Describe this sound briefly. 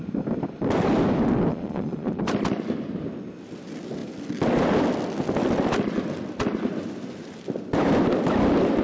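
A firework battery (cake) firing.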